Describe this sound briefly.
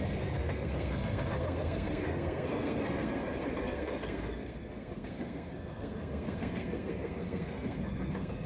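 Freight cars of a passing Norfolk Southern mixed freight train rolling by: a steady rumble with the clickety-clack of wheels over rail joints, swelling and easing several times.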